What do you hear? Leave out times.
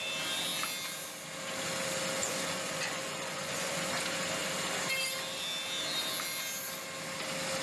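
A double-end CNC tenoning machine at work: spindle motors running with a steady hum while the cutter heads and spinning bristle brush wheels machine and brush wooden parts.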